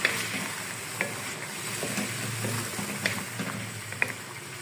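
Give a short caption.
Chicken pieces and whisked yogurt sizzling in hot oil in an iron karahi, with a wooden spoon stirring and scraping the pan in scattered clicks.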